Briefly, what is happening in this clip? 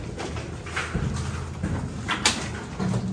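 Footsteps and scuffing of a person walking up a steep, rock-and-rubble floored mine passage.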